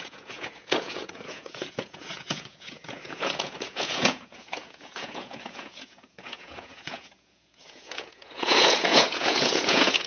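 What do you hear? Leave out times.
Brown paper grocery bags crinkling and rustling as they are handled, with scattered clicks and knocks, in irregular spells.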